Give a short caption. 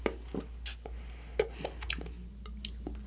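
Close-up mouth sounds: scattered wet clicks and chewing while coconut water is sipped through a straw straight from a whole coconut.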